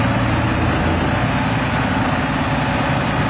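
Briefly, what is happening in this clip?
Diesel engines of a Massey Ferguson 7618 and a Claas Arion 540 tractor running steadily, one of them straight-piped, with the engine note shifting a little over time.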